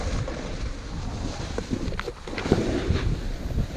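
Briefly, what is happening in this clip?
Wind buffeting a GoPro's microphone on a snowboard run, a steady low rush.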